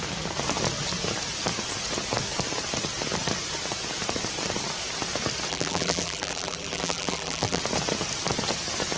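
Steady rain: an even hiss made of a dense patter of drops striking surfaces.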